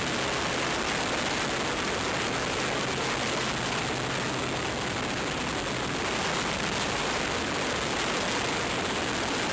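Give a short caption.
Steady rush of airflow over the onboard camera's microphone on a model motor glider in flight.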